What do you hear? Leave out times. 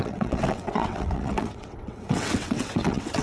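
Cardboard LEGO set box being handled and turned over.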